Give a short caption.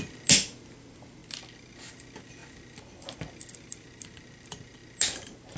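Scissors snipping the excess tails off plastic zip ties.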